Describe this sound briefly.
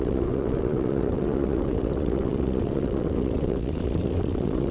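Open-cockpit biplane's radial engine and propeller running steadily in flight, with wind rushing past the microphone.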